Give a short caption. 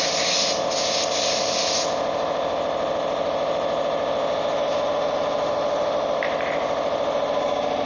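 Paint spray gun hissing as it sprays lacquer onto a speaker box.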